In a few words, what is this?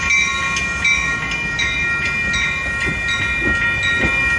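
train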